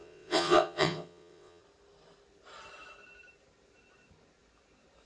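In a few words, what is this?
cough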